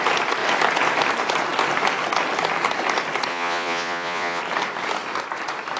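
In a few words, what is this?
applause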